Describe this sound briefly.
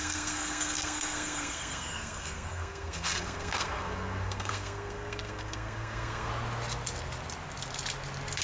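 A steady electric hum from a bench machine.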